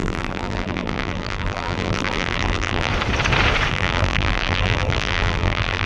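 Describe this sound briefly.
Mountain bike descending a rough race track at speed: wind buffeting the microphone over a constant clatter of tyres and bike on rough ground.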